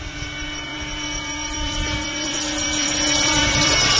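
Large electric-powered RC helicopter flying past, its motor and rotor giving a steady whine that grows louder to a peak near the end and then falls away.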